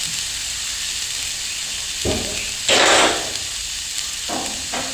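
Chopped garlic, ginger and curry leaves sizzling gently in coconut oil in a nonstick frying pan on low heat, with a few short louder swells of sound, the strongest about three seconds in.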